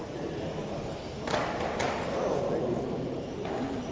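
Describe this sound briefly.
Busy large-hall ambience at a 1/12-scale electric RC car race: a steady murmur of voices.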